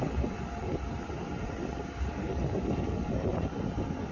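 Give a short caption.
Kubota DC105X combine harvester's diesel engine running steadily.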